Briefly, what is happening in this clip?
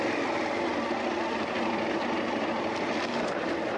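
Off-road motorcycle engine running steadily under load on a stony dirt track, its revs rising and falling several times.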